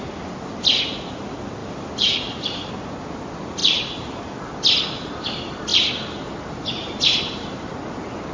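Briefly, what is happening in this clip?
A bird calling over and over.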